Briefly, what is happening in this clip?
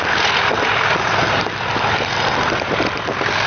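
Two Class 37 diesel locomotives running in tandem, working under load as they haul a passenger train.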